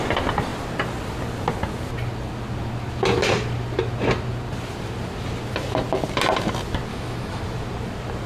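Heavy earthenware serving bowls clinking and knocking against wire metal stands and the counter as they are set out: scattered knocks, the loudest about three seconds in and a quick cluster of three around seven seconds. A steady low hum runs underneath.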